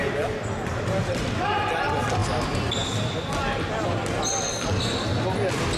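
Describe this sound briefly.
Live indoor basketball game on a hardwood court: a ball bouncing, sneakers squeaking and players and spectators calling out, with echo from a large hall.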